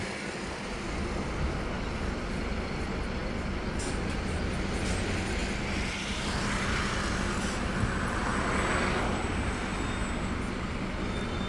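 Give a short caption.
Steady engine and road rumble of a sightseeing bus in city traffic.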